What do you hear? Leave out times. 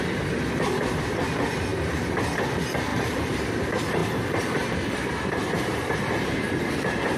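Freight train's open gondola wagons rolling past close by, their wheels rumbling and clacking steadily over the rails.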